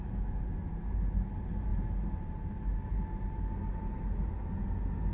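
Steady road and engine noise inside a car cruising on a motorway: a constant low rumble with a faint steady whine above it.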